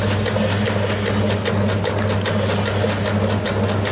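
Electric meatball-forming machine running: a steady motor hum under a quick, irregular clicking clatter as it shapes meat paste into balls.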